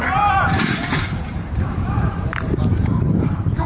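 Unintelligible shouts and yells of football players and coaches at practice, loudest in the first second, over a steady low rumble, with one sharp knock about two and a half seconds in.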